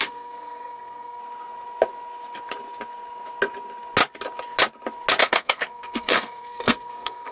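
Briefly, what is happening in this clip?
Thin wooden strips clattering and knocking as they are picked from a stack and set onto a plywood beehive cover, in bursts of quick clicks several times. A steady faint high tone runs underneath.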